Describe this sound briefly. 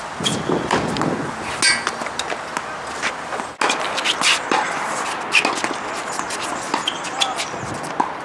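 Tennis rally on a hard court.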